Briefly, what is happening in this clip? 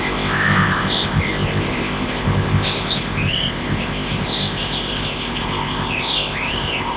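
Open-air ambience: a steady background hiss with scattered short bird chirps and whistles, some rising and falling in pitch.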